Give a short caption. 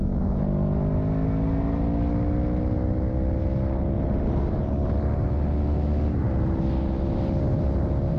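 Kawasaki ER-6n's 649 cc parallel-twin engine in a full-throttle roll-on from 60 to 110.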